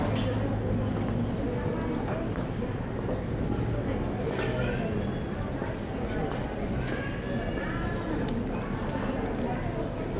Estepona, streets with little shops
sitting on a bench in a street with little shops, people passing by, relaxed athmosphere
Estepona, Spain